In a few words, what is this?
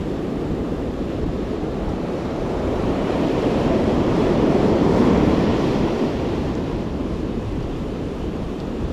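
surf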